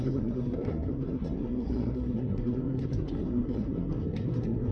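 Kioti PX 9020 tractor running steadily with its PTO engaged, driving a Vermeer Rebel 5520 round baler's chains and sprockets; a steady hum with scattered light ticks.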